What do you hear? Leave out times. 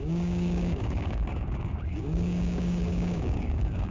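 FPV aircraft's electric motors and propellers whirring over a steady hiss, their pitch rising and falling with throttle.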